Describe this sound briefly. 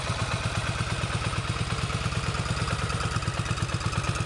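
1983 Yamaha XS650 Special's air-cooled 650 cc parallel-twin engine idling steadily through its original chrome silencers, with an even, regular exhaust beat; the seller describes it as running flawlessly.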